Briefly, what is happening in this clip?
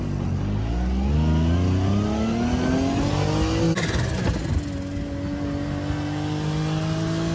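Side-by-side UTV engine accelerating.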